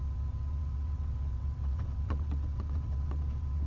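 A computer keyboard typing, a quick run of about eight key clicks starting about two seconds in, over a steady low hum.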